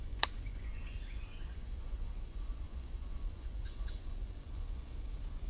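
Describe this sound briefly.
Steady high-pitched drone of forest insects, with a low rumble underneath.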